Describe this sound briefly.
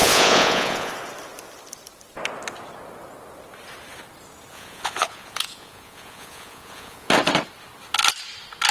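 G-Force Arms AR-12 semi-automatic 12-gauge shotgun being fired in quick succession.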